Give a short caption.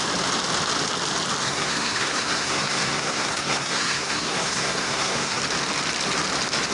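Heavy rain mixed with hail pelting down on a wooden table and hard paved ground: a steady, dense hiss of drops and pellets.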